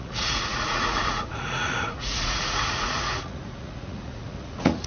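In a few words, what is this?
breath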